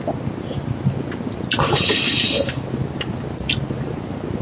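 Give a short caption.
A sip of beer from a glass.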